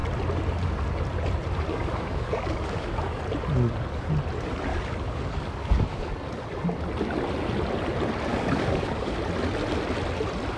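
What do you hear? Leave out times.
River water rushing and flowing steadily.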